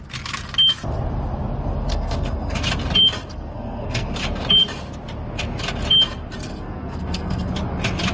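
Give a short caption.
Coins being fed into a self-serve car wash's coin slot.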